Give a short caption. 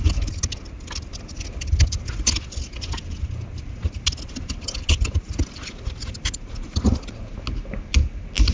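Irregular small clicks and rattles of hands handling plastic wire connectors, wiring and zip ties on a headlight housing.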